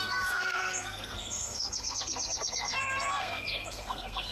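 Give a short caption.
Farmyard bird sounds.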